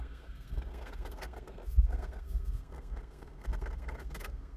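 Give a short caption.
Pen nib scratching and scraping over paper in quick, uneven sketching strokes, with a few dull knocks against the desk.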